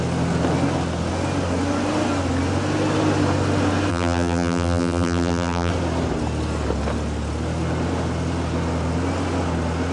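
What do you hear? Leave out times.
Vehicle engine running steadily under load as it climbs a steep, rough dirt track, heard from inside the cab. The drone's pitch wavers slightly up and down.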